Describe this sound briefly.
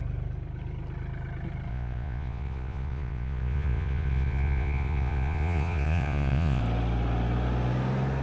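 Kubota L4018 tractor's diesel engine running steadily.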